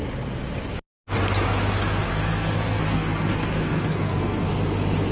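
Rollback tow truck's engine running steadily, heard from the cab, with a low steady hum. The sound drops out for a moment about half a second in and then resumes a little louder.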